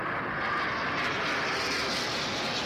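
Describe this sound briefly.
BAE Hawk T1 jet trainers flying past overhead, their Adour turbofan engines giving a loud, steady jet roar.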